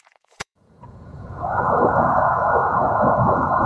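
A second of near silence with a single click, then steady road noise inside a moving coach fades in over about a second and holds as a low, even rumble.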